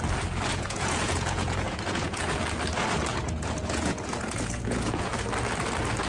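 Plastic bag of garden soil crinkling and rustling as soil pours out of it into a wooden planter box, in uneven bursts, loudest about five and a half seconds in.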